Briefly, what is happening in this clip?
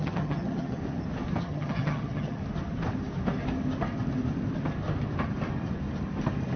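Train carriages rolling past.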